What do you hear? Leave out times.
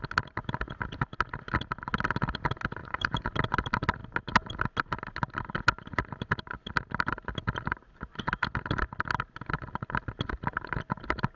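Continuous rough rattling and knocking from an action camera being carried along at speed, with a rumbling noise underneath.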